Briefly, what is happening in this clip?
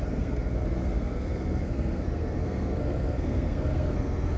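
A car being driven, heard from inside the cabin.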